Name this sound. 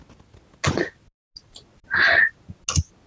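clicks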